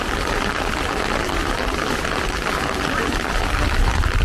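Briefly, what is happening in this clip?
Steady rain falling.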